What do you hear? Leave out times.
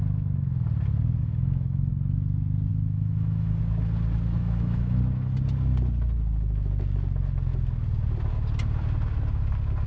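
Exhaust of a 2009 Mitsubishi Eclipse GT's 3.8-litre V6 under way.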